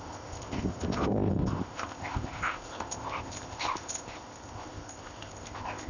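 Several dogs play-wrestling and vocalizing: a louder rough burst about a second in, then short high whimpers and yips.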